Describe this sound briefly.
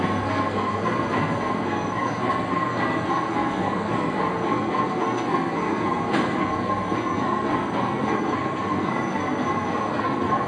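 Briquetting line running steadily while pressing shredded cardboard and sawdust into a continuous briquette log.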